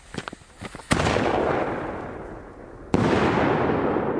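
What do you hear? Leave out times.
Fireworks going off: a scatter of small sharp pops and crackles.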